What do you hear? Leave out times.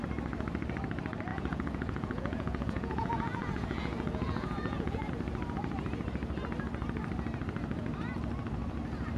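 Single-engine river trawler's engine running at a rapid, even chugging beat as the boat is under way.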